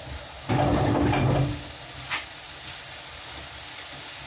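Vegetable zazharka frying faintly in a pan, with a spoon stirring and scraping through it for about a second, starting about half a second in, and a light click shortly after.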